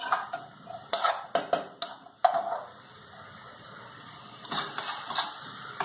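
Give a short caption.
Metal spoon stirring in cooking pots, clinking and scraping against the pan sides and bottoms in quick irregular knocks.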